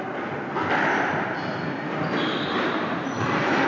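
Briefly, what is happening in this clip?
Several squash ball thuds echoing around the squash court.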